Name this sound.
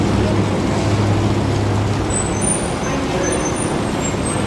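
traffic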